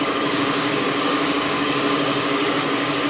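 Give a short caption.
CNC turning lathe running steadily, its spindle turning a bar stock part under the tool while flood coolant sprays over the cut. The sound is a steady machine hum of several held tones over a constant hiss.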